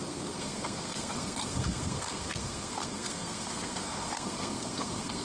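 A person chewing a mouthful of chicken dak-galbi, with scattered soft wet clicks from the mouth.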